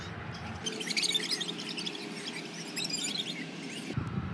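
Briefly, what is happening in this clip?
Outdoor ambience of students at a running track: scattered distant voices and shouts. The background noise changes abruptly several times.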